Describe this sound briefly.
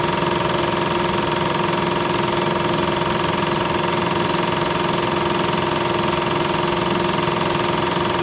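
8mm film projector running: a steady mechanical whir with a constant hum.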